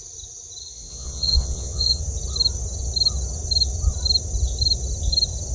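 Insect chorus: a steady high drone with a cricket-like chirp repeating evenly about twice a second, over a low rumble.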